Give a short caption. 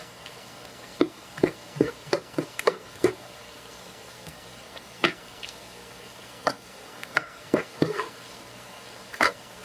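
Short, irregular wet clicks and knocks in clusters, the sound of cuttlefish being handled and cut on a board.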